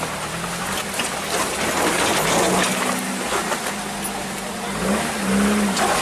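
Four-wheel-drive truck crawling over a rocky trail, heard from inside the cab: the engine runs steadily and revs up about four and a half seconds in, over a constant crunch and rattle of tyres and body on rock.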